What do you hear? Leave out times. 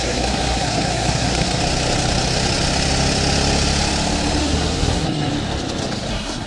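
Go-kart engine heard onboard, running under throttle.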